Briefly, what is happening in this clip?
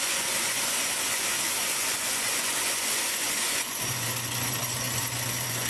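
Metal lathe running under power while a carbide tool takes a turning cut along a metal bar, a steady machine drone with the hiss of cutting.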